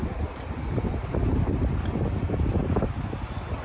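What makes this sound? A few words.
wind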